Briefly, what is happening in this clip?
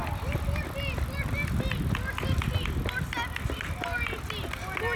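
Low rumble of wind and movement on a microphone travelling alongside runners on a track.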